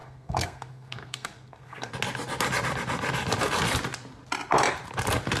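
Plastic bag of grated mozzarella being pulled open and handled, crinkling and rustling. There are a few light clicks at first, then a long stretch of crinkling, and one sharp, louder rustle near the end.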